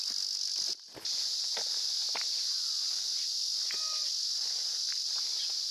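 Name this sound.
cat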